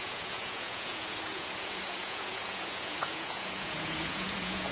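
Small fish frying in oil in a wok on a portable gas stove: a steady, even sizzle. One light tap about three seconds in.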